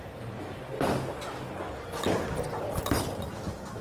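Bowling alley noise: sharp knocks and clatter of bowling balls and pins, about one second, a little over two seconds and just after three seconds in, the last the loudest, over a steady background murmur.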